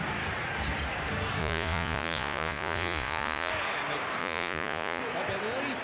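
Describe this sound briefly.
Steady arena crowd noise during a live basketball game.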